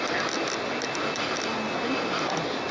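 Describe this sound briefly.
Steady rushing noise of river water flowing beneath a catwalk, with the footsteps of people walking on it and a few sharp clicks.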